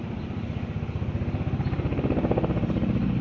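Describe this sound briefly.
Kamov coaxial-rotor helicopter flying past with a water bucket slung under it.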